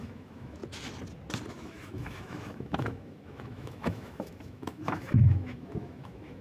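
Paperback book handled and its pages flipped: soft paper rustles and light taps, with one louder thump a little before five and a half seconds in.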